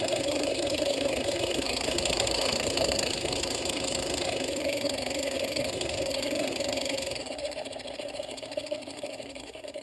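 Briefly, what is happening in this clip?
LEGO pneumatic single-cylinder engine running fast on compressed air from a hand-held blow gun: a rapid, even clatter with air hissing.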